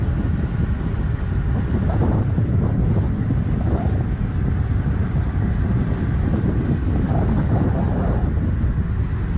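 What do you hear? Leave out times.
Heavy wind buffeting on the microphone of a camera moving at cycling speed, a steady low rush.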